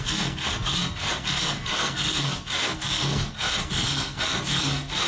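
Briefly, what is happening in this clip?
Wooden frame saw ripping lengthwise through a thick block of wood, in a steady rhythm of back-and-forth strokes.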